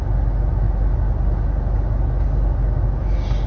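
Steady low rumble inside a car's cabin while the car idles, stopped in traffic.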